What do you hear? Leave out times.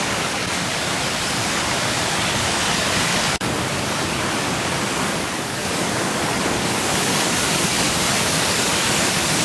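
Rushing water of a rocky mountain creek running over boulders.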